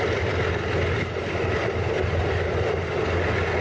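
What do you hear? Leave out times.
Amtrak diesel locomotive giving a horn salute.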